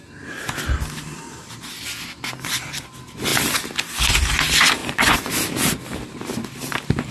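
Paper pages of a hardcover picture book being turned and pressed flat by hand: a rustling that peaks about three and a half to five and a half seconds in with a few crisp crackles.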